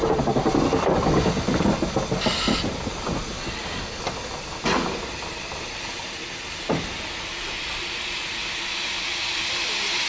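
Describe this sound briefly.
Ivatt Class 2MT 2-6-2T steam tank locomotive moving slowly past at close range, its wheels and motion clanking and knocking with a steam hiss.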